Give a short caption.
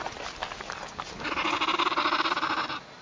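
Sound-designed dinosaur calls for small theropods.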